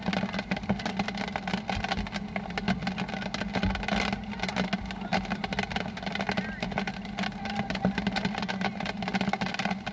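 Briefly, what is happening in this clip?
Rain pattering close to the microphone, a steady run of irregular small ticks over a constant noisy rumble.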